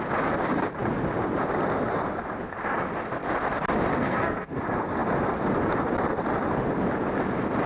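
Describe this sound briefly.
Wind rushing over a helmet-mounted camera's microphone during a fast ski descent, mixed with the hiss and scrape of Atomic Theory skis on packed snow.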